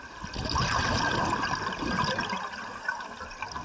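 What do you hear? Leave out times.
Scuba diver breathing underwater through an open-circuit regulator, heard in slow cycles: a short hiss of inhaled gas.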